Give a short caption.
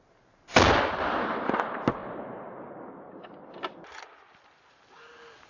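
A series of about six long-range rifle shots fired at a herd of wild boar, each crack trailing off in a long echo.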